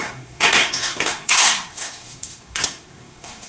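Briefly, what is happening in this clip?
Hands handling trading card packs and a metal card tin: irregular clicks, knocks and crinkly rustles as the tin is opened and foil packs are lifted out and set down in a stack on a glass counter.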